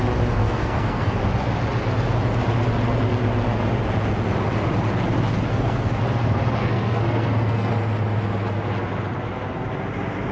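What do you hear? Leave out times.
A formation of about nine RAF Puma helicopters flying over, with the low beat of their rotors throughout.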